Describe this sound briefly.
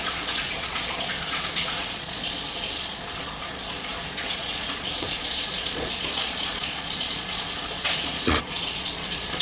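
Kitchen faucet running steadily into a sink while hands wash under the stream.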